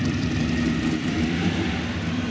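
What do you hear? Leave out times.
Historic Ferrari's engine idling steadily.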